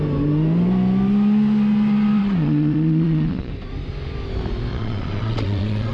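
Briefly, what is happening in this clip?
Yamaha YXZ1000R SS SE side-by-side's three-cylinder engine pulling hard, its pitch climbing and dropping again and again as it accelerates and shifts through the gears.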